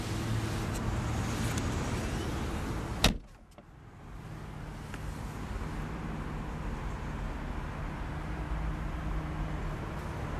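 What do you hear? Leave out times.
Steady low rumble of motor vehicle noise.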